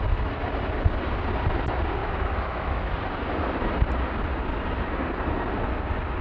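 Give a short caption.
Jet noise from an Airbus A321neo's CFM LEAP-1A turbofans as it rolls along the runway: a steady, even rush with a deep low rumble underneath.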